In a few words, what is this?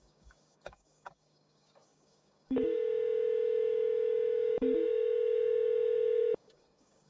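telephone tone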